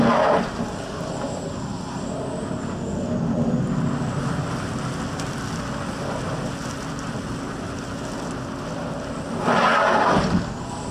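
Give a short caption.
Insulation-removal vacuum hose pulling air and loose pink fibreglass insulation, a steady rushing.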